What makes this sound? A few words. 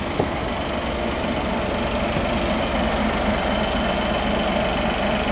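engine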